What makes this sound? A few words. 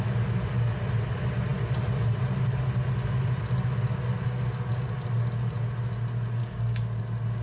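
coffee maker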